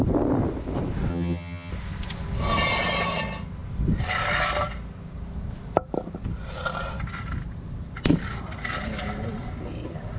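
Wooden 2x4 boards being slid and set down on concrete pavement: several rough scrapes and two sharp knocks of wood on concrete. A low steady rumble runs underneath.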